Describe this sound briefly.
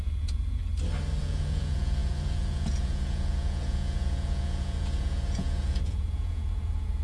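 LS V8 in a Firebird idling steadily, heard from inside the car's cabin.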